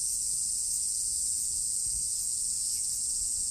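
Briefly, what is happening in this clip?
Steady high-pitched chirring of an outdoor insect chorus.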